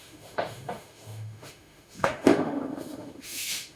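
Handling sounds at a whiteboard: a duster rubbing the board and a few light knocks as it is set down and a marker taken up, with a short hissing rub near the end.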